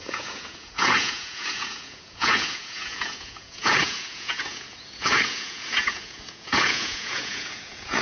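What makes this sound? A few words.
scythe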